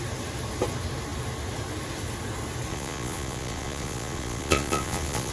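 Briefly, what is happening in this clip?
Pork and sliced onion sizzling as they sauté in a stainless steel stockpot, stirred with a wooden spatula. A few light clicks and knocks of utensil on pot come through.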